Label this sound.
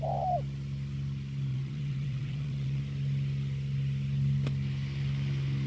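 spotted dove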